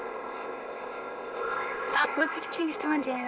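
A steady horn-like tone with several overtones sounds about halfway through and holds for about a second, with a sharp click in the middle of it. A few short, low, voice-like sounds follow near the end.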